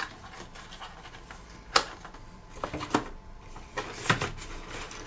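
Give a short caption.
Cardboard fan box and its packaging being handled: scattered short taps, clicks and rustles as the box is opened and the fan, its mounting pieces and small plastic bags of screws are taken out.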